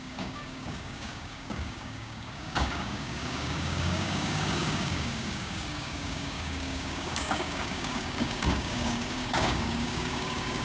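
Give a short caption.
Side-loader garbage truck idling while its automatic arm lifts and tips recycling wheelie bins, with repeated sharp bangs as bins are shaken out and knocked against the hopper.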